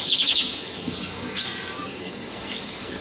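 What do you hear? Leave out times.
Birds chirping and calling throughout.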